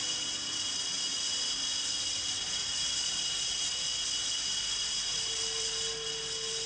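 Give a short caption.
A steady hiss with faint high whistling tones in it, fading out just after.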